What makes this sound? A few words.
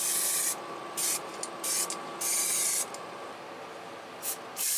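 spray can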